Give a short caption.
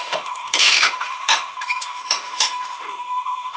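A metal tin pencil case and small plastic sharpeners and an eraser being handled and set down on a marble slab: a string of sharp clicks and clinks.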